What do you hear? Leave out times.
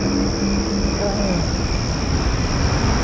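Steady high-pitched insect chorus over a low hum.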